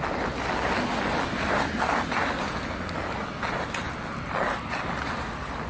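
Footsteps scuffing along a wet, icy footpath, roughly two steps a second, over a steady low rumble.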